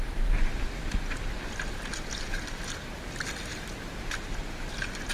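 Water lapping and trickling among lava-rock tide pools, under a steady low rumble, with scattered light clicks and taps from footsteps and gear on the rock.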